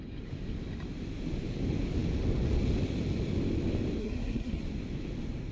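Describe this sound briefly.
Wind buffeting the camera's microphone in flight under a tandem paraglider.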